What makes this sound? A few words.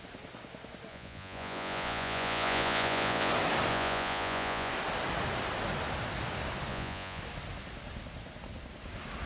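ocean waves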